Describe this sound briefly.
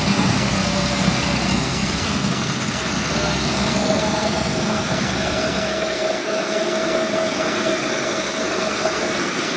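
Tractor engine idling steadily, with a thin whine that wavers a little in pitch.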